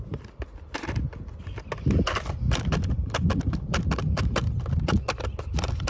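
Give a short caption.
A clear plastic hook box handled and tilted in the fingers, loose metal fishing hooks rattling and clicking against the plastic in quick, dense clicks.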